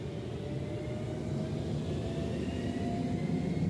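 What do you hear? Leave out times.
ÖBB class 1144 electric locomotive accelerating away with its train: the loud run of its cooling blowers, the source of its "Alpine vacuum cleaner" nickname, under a whine that rises in pitch as it gathers speed. The coaches follow rolling past.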